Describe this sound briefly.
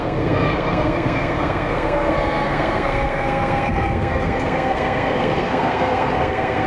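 Bombardier Electrostar electric multiple unit's traction motors whining as the train slows.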